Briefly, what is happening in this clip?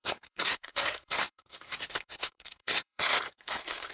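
Aluminium foil crinkling and crackling as it is folded and crimped tightly around a rack of pork ribs. A few separate sharp snaps come first.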